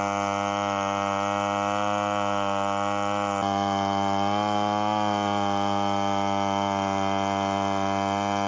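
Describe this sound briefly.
Two-stroke chainsaw running at full throttle, ripping lengthwise through a coconut palm log in freehand milling.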